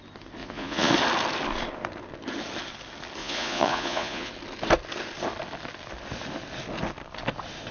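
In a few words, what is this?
sponge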